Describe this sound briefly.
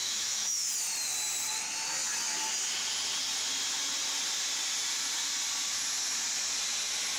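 Einhell TE-TS 1825 U table saw running with a steady, high-pitched motor whine.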